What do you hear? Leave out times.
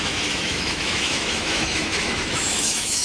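Red-and-grey LHB passenger coaches of an express rolling past close by at speed: a steady rumble and clatter of wheels over the rail joints, with brief high-pitched wheel squeals a few times.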